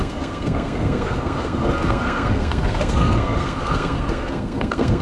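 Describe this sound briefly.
Electric mountain bike riding along a dirt forest track: tyres rolling over earth and dry leaves and wind buffeting the microphone. The pedal-assist motor's thin whine comes and goes over the rumble.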